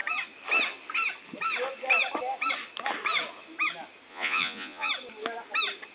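An animal calling over and over, faint: short high notes that rise and fall in pitch, two or three a second.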